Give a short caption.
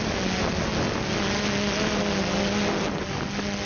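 DJI Phantom 2 quadcopter's four brushless motors and propellers whirring steadily, heard from the camera it carries, their pitch shifting several times as the motor speeds change. Wind rushes over the microphone.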